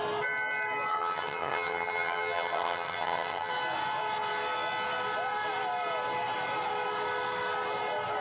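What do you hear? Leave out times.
Several vehicle horns held in long, steady, continuous honks over crowd voices.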